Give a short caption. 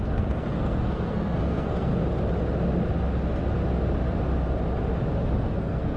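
Car on the move: steady engine and road noise.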